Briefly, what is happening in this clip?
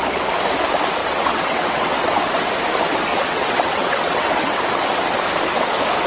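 Small mountain creek running steadily over rocks and a little cascade.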